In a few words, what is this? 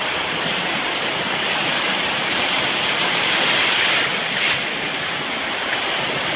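surf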